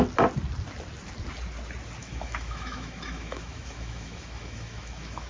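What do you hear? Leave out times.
Pomegranate seeds and quince pieces being dropped into glass bottles by hand, giving light ticks and patter against the glass.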